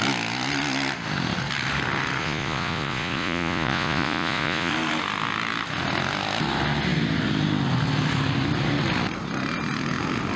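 Motocross dirt bike engines revving hard, their pitch rising and falling again and again as the bikes accelerate and shift through the turns.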